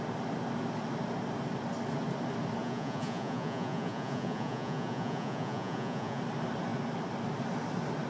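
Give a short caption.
Interior running noise of a JR Keiyo Line commuter train in motion: a steady rumble of wheels on rail heard inside the passenger car.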